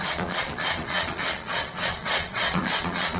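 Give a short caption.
Power hammer running, striking a bar of red-hot 1-inch square steel held in tongs with rapid, evenly spaced blows.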